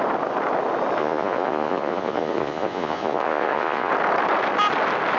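Steady wind rush over the microphone and running noise of a motorcycle moving along a city street. A brief high-pitched beep comes near the end.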